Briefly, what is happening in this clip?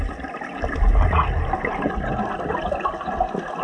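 Underwater sound picked up through a camera's waterproof housing.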